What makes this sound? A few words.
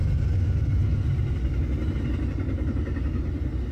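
train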